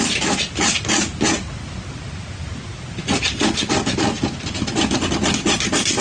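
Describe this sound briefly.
Steel dip-pen nib scratching over paper in quick, repeated strokes.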